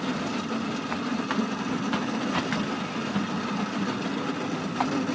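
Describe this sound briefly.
Miniature railway shunter's engine running steadily, with scattered light clicks and knocks.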